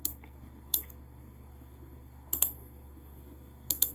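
A few faint, isolated clicks over a low steady hum, with a quick double click a little past halfway.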